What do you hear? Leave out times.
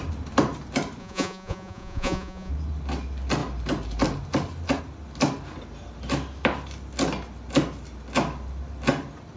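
Chef's knife chopping garlic, chili and kaffir lime leaves on a plastic cutting board.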